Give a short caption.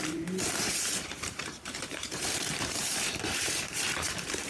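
Thin plastic shopping bag rustling and crinkling as hands rummage in it and pull out packets, with the crackle of the plastic packaging being handled.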